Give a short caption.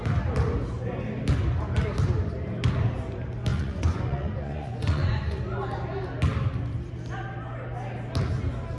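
Basketballs bouncing irregularly on a hardwood gym floor as players dribble and shoot, each bounce a sharp thud ringing in the large gym, over a murmur of voices from the bleachers.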